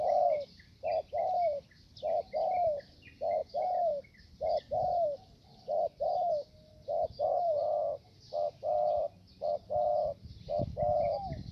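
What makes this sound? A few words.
dove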